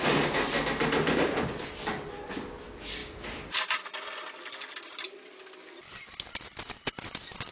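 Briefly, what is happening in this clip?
Hand tools and small metal parts clicking, clinking and knocking as a motorcycle is worked on.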